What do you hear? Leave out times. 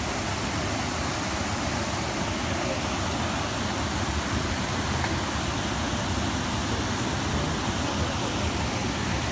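Water pouring over a low river weir: a steady, even rush with no breaks.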